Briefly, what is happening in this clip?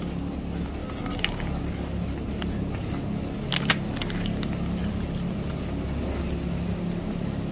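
Shopping cart being pushed across a hard store floor.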